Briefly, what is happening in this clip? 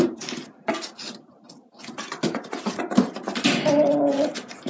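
Asil chickens squawking, with wing flapping and scuffling knocks on a concrete floor.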